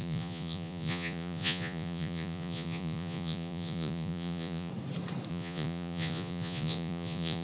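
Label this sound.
trading cards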